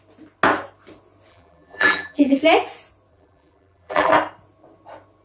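Three separate sharp clinks of glass kitchen bowls being handled and set down, spread over a few seconds, as spices are tipped into a glass mixing bowl.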